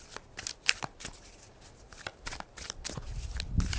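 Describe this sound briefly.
Tarot cards being shuffled by hand.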